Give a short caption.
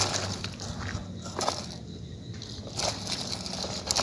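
Plastic toy truck with a toy loader on its trailer moved over gritty dirt, its wheels crunching and crackling irregularly.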